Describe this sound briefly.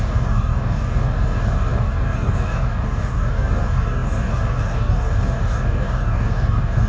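Diesel engine of a Lonking crawler excavator running steadily at close range, a constant low drone.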